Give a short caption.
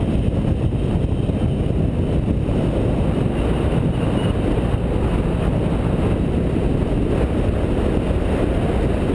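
BMW F650GS motorcycle cruising at steady road speed: a constant rush of wind over the camera's microphone and road noise, with the engine running evenly underneath.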